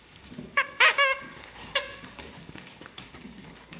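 Squeaker inside an Outward Hound plush snake dog toy squeaking as a dog bites and tugs on it: a short squeak, then a louder, longer wavering squeak about a second in, and a shorter one near two seconds.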